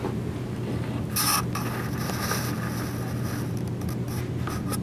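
Rustling and scraping sounds over a steady low hum, with a brief louder rustle about one and a half seconds in.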